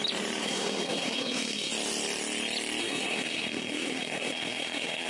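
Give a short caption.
Prinia (prenjak) calling.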